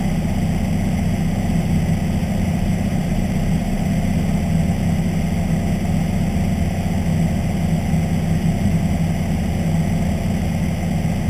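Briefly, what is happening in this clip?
Mazda Miata's four-cylinder engine, run by a MegaSquirt plug-and-play engine computer, easing off as the car slows.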